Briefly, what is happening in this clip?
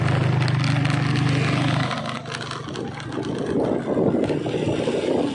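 A motor vehicle on the move along a road.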